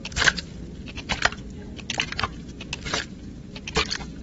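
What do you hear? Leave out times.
Wet watery sludge squelching.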